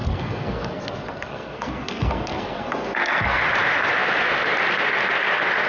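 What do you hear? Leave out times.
Table tennis ball clicking sharply off bats and table in a rally.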